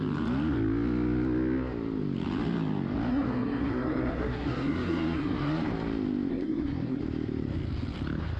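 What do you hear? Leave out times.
A 2017 Honda CRF450R's single-cylinder four-stroke engine, heard close up from the bike as it is ridden hard on a motocross track: the pitch climbs and drops again and again as the throttle is opened and closed and gears are changed.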